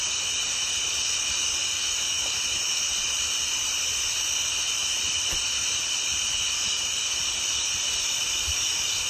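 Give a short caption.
A steady high-pitched chorus of calling animals.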